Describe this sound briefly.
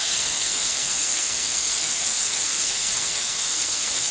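Steady loud hiss of a high-pressure fluid spray inside a CNC machining enclosure, jet and coolant mist blasting onto a steel block.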